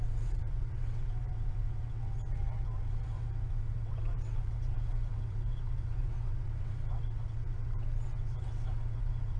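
A steady low hum runs throughout, with faint, indistinct speech beneath it.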